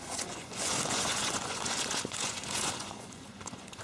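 A thin plastic bag crinkling as a hand digs into it and scoops out a handful of damp homemade groundbait. The rustling is loudest about a second in and grows quieter toward the end.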